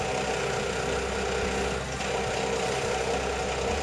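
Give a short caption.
Large boat-stacking forklift's engine running steadily while the forks lower a boat into the water, its low note shifting several times.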